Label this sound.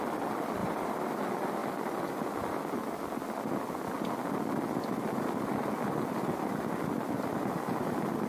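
rain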